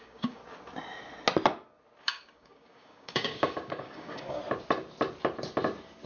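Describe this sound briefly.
Sharp metallic clicks and clatters as a LEM jerky gun is taken apart and its plunger-and-trigger assembly is set down on the counter.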